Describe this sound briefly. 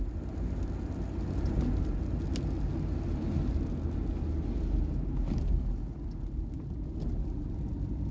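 Car interior noise while driving on a wet road: a steady low engine and tyre rumble.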